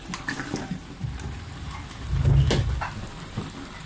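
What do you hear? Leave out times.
Beef and sliced green chillies sizzling in a wok while being stirred, with the wooden spatula scraping and tapping the pan several times.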